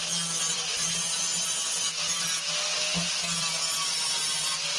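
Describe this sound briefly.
Electric angle grinder with a thin cutting disc cutting along a rusted sheet-steel car door panel: a steady, high-pitched grinding of disc on metal over a low motor hum.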